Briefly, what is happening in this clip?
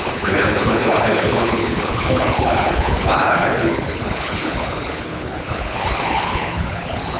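Several 1/8-scale electric RC truggies racing, their motors whining and rising and falling in pitch as they speed up and slow down.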